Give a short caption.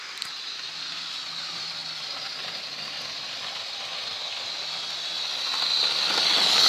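Electric model train running on the layout's track: a steady whirr of the motor and wheels.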